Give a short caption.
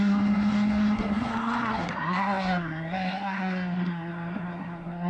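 Rally car engine running hard at high revs, its pitch dipping briefly several times.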